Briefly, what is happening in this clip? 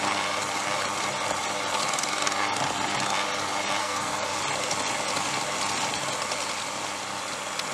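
Electric hand mixer running steadily.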